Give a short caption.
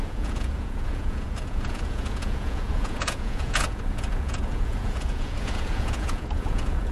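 Inside a truck's cab while it drives a dirt road: a steady low rumble of engine and tyres, broken by occasional sharp knocks and rattles as the cab goes over bumps.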